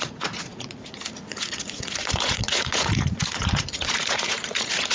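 Plastic zip-lock bag crinkling and crackling as it is handled and opened by hand. The crackles are sparse at first and get busier about two seconds in.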